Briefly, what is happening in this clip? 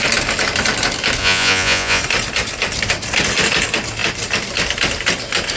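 HO scale model train running along curved track, its wheels and cars clattering in a rapid stream of clicks.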